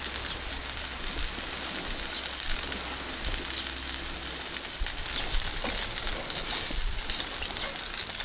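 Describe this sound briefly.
Steady hiss of rain on a tarp shelter mixed with hot oil sizzling in a frying pan on a portable gas stove.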